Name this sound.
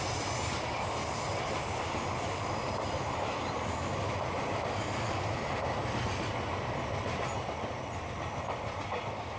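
freight train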